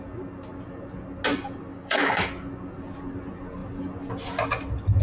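Several knocks and clatters of small objects being handled, the loudest about two seconds in and another cluster with a dull thump near the end, over a faint steady hum.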